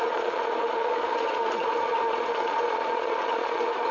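Hot air popcorn popper running: its fan motor gives a steady hum with a rush of blown air.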